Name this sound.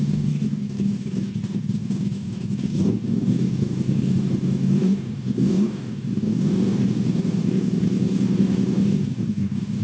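car engine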